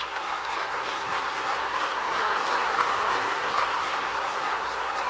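Audience applauding in a large hall, building over the first couple of seconds and tapering off near the end.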